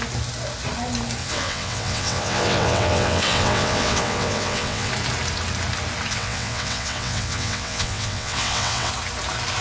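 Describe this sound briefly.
Small tortillas dipped in red chile sauce frying in oil on a griddle pan: a steady, crackling sizzle.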